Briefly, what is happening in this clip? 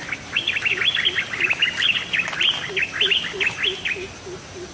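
A bird's rapid chattering call.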